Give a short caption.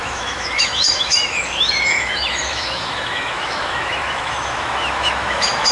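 Small birds singing and chirping: a fast, high, ticking trill repeats several times, with short rising and falling chirps in between. Under them runs a steady rushing hiss that swells and fades.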